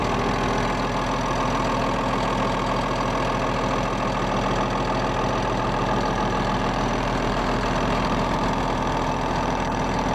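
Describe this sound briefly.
Komatsu D65 dozer's diesel engine running steadily, heard up close with the engine compartment open.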